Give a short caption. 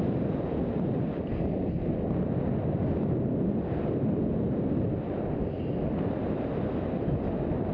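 Wind rushing and buffeting over a helmet camera's microphone in freefall during a wingsuit skydive.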